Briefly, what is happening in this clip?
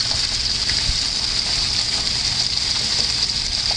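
Smelt frying in hot vegetable oil in a skillet: a steady, loud sizzle.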